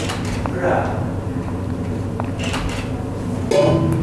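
Olive oil poured faintly from a stainless steel oil can into a steel pot, then near the end a single sharp metallic clank as the steel can is set down on the steel worktop.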